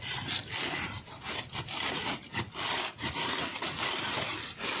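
A bare hand scraping and brushing through dry, crumbly soil to uncover a sweet potato tuber: an irregular run of short scratchy rustles.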